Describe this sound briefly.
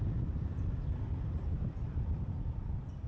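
Steady low rumble of road and wind noise from a car driving along a highway, with other traffic around.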